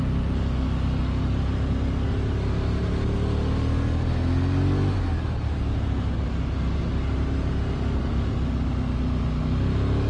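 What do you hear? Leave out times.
Polaris Sportsman Highlifter ATV engine running under way, its pitch rising and falling several times as the throttle changes.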